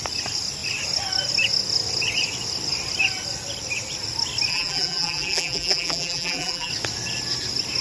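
Steady, high-pitched chorus of insects chirring, with faint scattered chirps over it.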